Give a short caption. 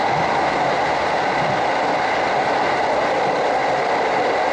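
Steady running noise of a JR New Chitose Line train in motion, heard from inside the passenger car.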